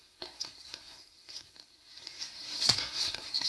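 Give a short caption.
Hands handling a cardboard gift box on a tiled floor.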